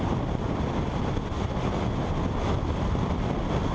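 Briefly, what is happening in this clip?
Steady wind rush buffeting the microphone, mixed with engine and road noise, from a Can-Am Spyder RS-S three-wheeler cruising at highway speed.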